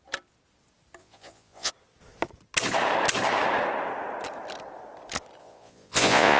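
A string of sharp clicks as 12-gauge shells are loaded into a Hatfield over-and-under shotgun. Then come two shotgun shots about three and a half seconds apart, each followed by a long rolling echo that fades over a couple of seconds.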